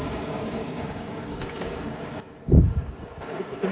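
Insects trilling steadily in one high, unbroken tone, with a brief low thump about two-thirds of the way through.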